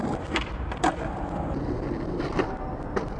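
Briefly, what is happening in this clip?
Skateboard rolling over pavement with a steady rumble of the wheels, broken by several sharp clacks of the board.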